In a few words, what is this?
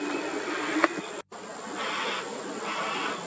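cockatoo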